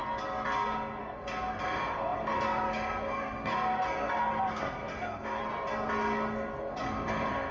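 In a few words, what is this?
church bell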